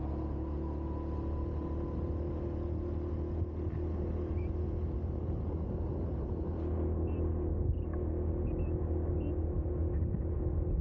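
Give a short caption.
Motorcycle engine running steadily under way, heard from the bike while riding uphill, with a steady drone of road and wind noise underneath.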